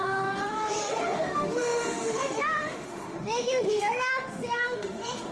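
Children's voices through stage microphones, one after another, some notes held briefly.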